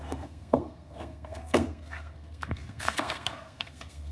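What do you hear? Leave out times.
Plastic LEGO bricks being handled and pressed together on a tabletop: irregular clicks and light rattles, with rubbing and shuffling of loose pieces.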